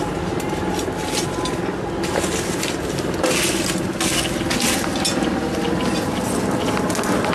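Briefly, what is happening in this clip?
Blacksmith's metal tongs clinking and scraping among the coals of a charcoal forge as the fire and the steel are shifted.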